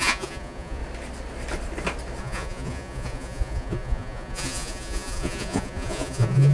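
Cardboard packaging of a trading-card hobby box being handled: the lid and cardboard insert lifted out with light rustles, scrapes and taps. Near the end a short, steady low hum starts and steps slightly up in pitch.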